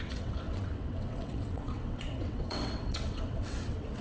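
Utensils clicking against dishes during a meal: a few light clicks and one sharper clink about two and a half seconds in.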